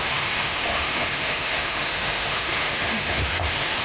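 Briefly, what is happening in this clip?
Pieces of hare liver and heart sizzling in oil in a frying pan while a wooden spatula stirs them. The spatula knocks and scrapes against the pan now and then.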